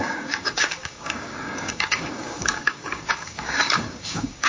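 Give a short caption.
Plastic battery cover and back plate of a battery-powered video doorbell being handled and fitted back on: small scrapes and rubs with light clicks, and one sharper click late on.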